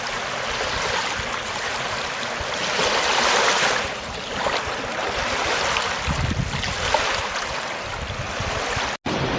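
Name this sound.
ocean waves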